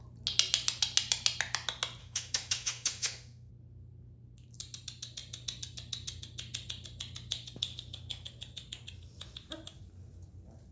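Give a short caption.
Young Newfoundland puppies squeaking in quick chattering runs of high little squeaks.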